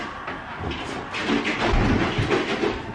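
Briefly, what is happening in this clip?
Rustling and clattering of things being handled in a kitchen, with a packet of oats being taken out.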